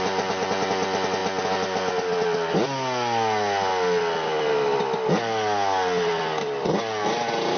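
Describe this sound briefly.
Dirt bike engine revving hard as it comes up.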